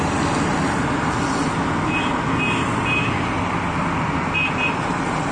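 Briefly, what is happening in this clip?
Steady city road traffic noise, with several short high-pitched tones sounding over it now and then.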